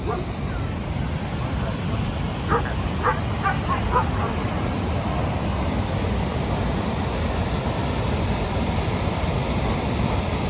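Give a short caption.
Steady rushing noise of a large river waterfall and the rapids below it.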